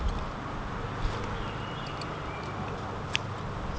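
Small pruning scissors snipping sedum stems: a few sharp metallic clicks, one at the start and two near the end, over a low rumble of wind on the microphone.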